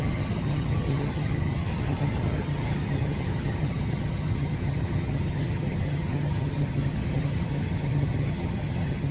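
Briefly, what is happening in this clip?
BNSF double-stack intermodal container train rolling past, a loud, steady rumble of wheels on rail.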